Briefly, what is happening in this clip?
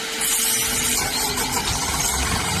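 Heavy diesel engines of a rail work vehicle running as the work train is moved slowly along the track.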